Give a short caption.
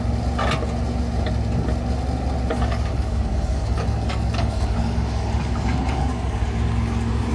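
Caterpillar mini excavator's diesel engine running steadily while its hydraulics dig soil.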